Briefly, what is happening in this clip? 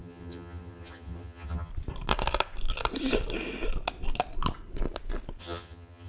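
Close-up crunching and chewing as spicy crab is bitten from the shell, close to a clip-on microphone. The bites come in irregular bursts.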